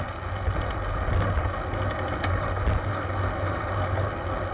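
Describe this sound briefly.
Wind buffeting the microphone of a camera mounted on a moving road bike, a steady rumbling rush mixed with tyre-on-road noise. A few brief knocks and rattles from bumps in the road come through.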